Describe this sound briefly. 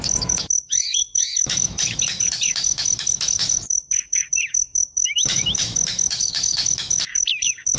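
Crickets chirping in a fast, pulsing high trill, with fine clicks alongside.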